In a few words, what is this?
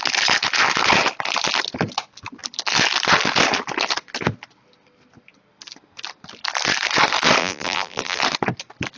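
foil wrapper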